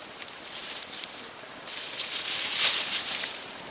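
Nine-banded armadillo digging and rooting through dry leaf litter: a crackling rustle of leaves and twigs that grows louder about halfway through.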